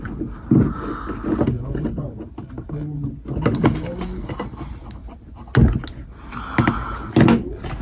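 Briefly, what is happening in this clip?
Small parts of an opened iPod being handled on a desk: light clicks, taps and rubbing as the hard drive in its rubber bumper is lifted off the logic board and set down.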